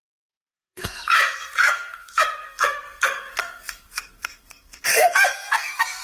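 Dead silence for about a second, then a person laughing in a run of short ha-ha bursts about every half second that gradually fade. More laughing voice sounds follow, one wavering upward and one falling near the end.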